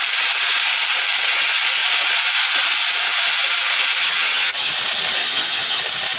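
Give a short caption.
Beef rolls sizzling in hot oil in a pan: a steady, bright frying hiss, broken by a brief dip a few times.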